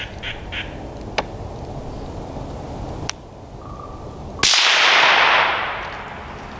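Western gray squirrel barking in a few short calls about half a second in, then a single loud rifle shot near four and a half seconds in, its echo dying away over about a second.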